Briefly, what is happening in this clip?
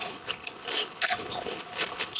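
Spoon and chopsticks clicking and scraping against ceramic bowls and a small metal bowl during a meal, in irregular light clinks.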